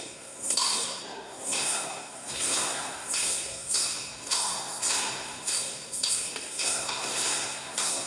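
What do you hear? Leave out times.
Sharp wooden knocks of a stick beating time for Bharatanatyam practice, each with a brief ring.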